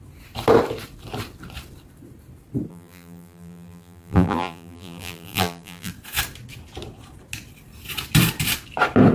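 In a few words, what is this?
vegetable peeler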